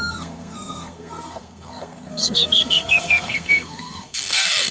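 Puppy whimpering: faint whines, then a quick run of about eight high yelping cries, each falling in pitch, about halfway through. A loud burst of noise follows near the end.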